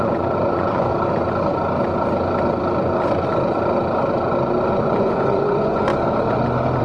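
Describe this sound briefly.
Volvo B9TL double-decker bus heard from inside, its six-cylinder diesel engine and drivetrain running.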